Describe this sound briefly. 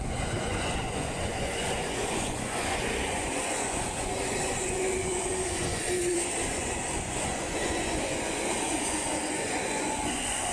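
Japanese level-crossing warning bell dinging in a rapid, even rhythm.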